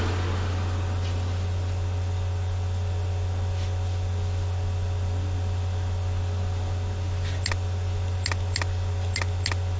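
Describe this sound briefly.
Computer mouse clicking.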